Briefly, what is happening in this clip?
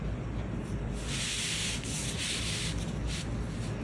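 Brush pen tip stroking across paper in short, light scratches as characters are written.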